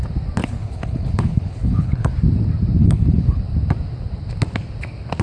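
Basketball bouncing on a hard outdoor court: a string of short, sharp, irregularly spaced thuds, over a low rumble.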